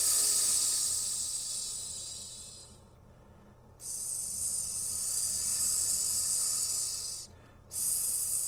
Sound effects > Animals
ANMLRept-Blue Snowball Microphone Snake Hiss, Simulated, Vocal Nicholas Judy TDC
A snake hissing simulated using a human voice. Also for realistic snake sounds.
human, Blue-brand, voice, simulated, hiss, Blue-Snowball, snake